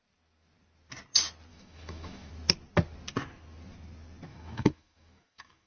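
About half a dozen faint, scattered clicks and taps as hands handle a pair of scissors and a braided cord bracelet on a wooden tabletop, over a faint low hum.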